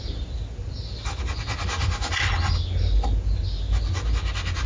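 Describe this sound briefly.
Kitchen knife slicing through fresh strawberries on a plastic cutting board: faint, scratchy cuts in three short runs.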